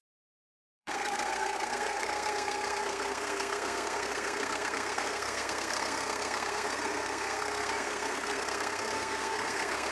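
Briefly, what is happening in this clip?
Valmet farm tractor's diesel engine running steadily while driving along a dirt road, heard loud and close from the driver's seat.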